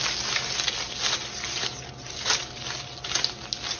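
Artificial eucalyptus garland's plastic leaves rustling and crinkling faintly as the vine is handled and pulled out, with scattered small ticks.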